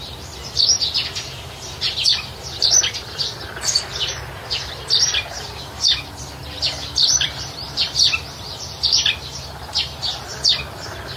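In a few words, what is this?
bird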